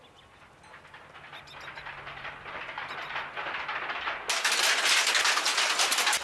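Weaving looms clattering in a fast run of clacks. The clatter fades in from very quiet and turns suddenly louder and brighter a little past halfway.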